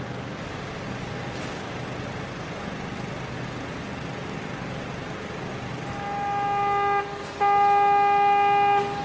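Warning horn sounding two steady blasts before a chimney demolition blast: the first swells up for about a second, the second is louder and lasts about a second and a half. A steady low hum runs underneath.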